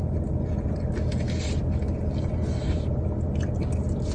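People biting into and chewing crispy chicken snack wraps, with soft crunches a few times, inside a car cabin with a steady low hum underneath.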